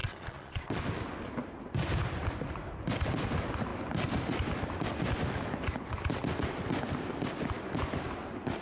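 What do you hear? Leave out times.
Aerial firework shells launching and bursting in a dense barrage.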